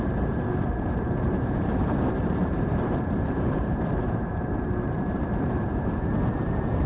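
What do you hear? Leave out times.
Twin electric motors and propellers of an Eachine Airloader RC plane at low cruise throttle, heard from its onboard camera: a steady whine over a heavy rush of air.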